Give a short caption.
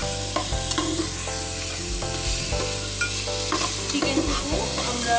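Chicken pieces sizzling as they fry in hot spiced oil in a pan, stirred, with many short clicks against the pan.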